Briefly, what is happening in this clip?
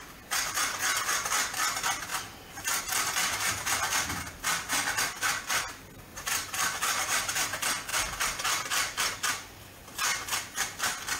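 Orange rubbed against a metal hand grater, zesting the peel.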